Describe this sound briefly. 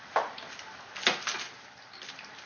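Pork belly pieces deep-frying in hot oil in a stainless steel pot, frying until golden and crisp for torresmo. A steady sizzle runs throughout.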